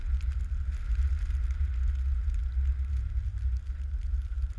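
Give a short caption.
Plow truck driving slowly as it pulls a 16-foot Ebling back blade through snow: a steady low rumble that swells now and then.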